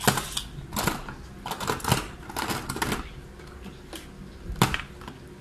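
Hard plastic Beyblade launcher and top parts clicking and clattering as they are handled and fitted together: a string of irregular sharp clicks, some in quick clusters.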